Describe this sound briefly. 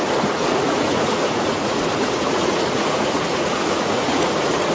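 Steady rushing of a fast river running over rocks and riffles.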